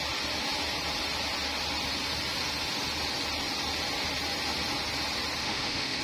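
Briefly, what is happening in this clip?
Band sawmill running steadily, its blade sawing through teak wood.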